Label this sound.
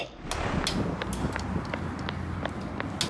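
footsteps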